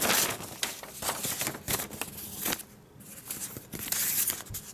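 Sheets of printed paper rustling and crinkling as a folded leaflet is unfolded and leafed through by hand, with a quieter pause about three seconds in.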